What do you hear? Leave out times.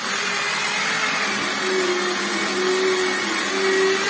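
Electric sander running steadily on a wooden door, its pitch wavering a little as it is pressed and moved.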